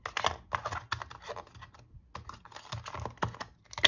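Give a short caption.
Apple Watch box packaging being handled: cardboard and paper rustling and scraping with irregular sharp clicks and taps, broken by a couple of brief pauses, as the paper-wrapped charging cable and charger are lifted out of the tray.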